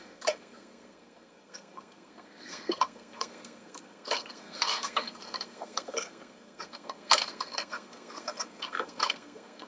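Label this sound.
small parts handling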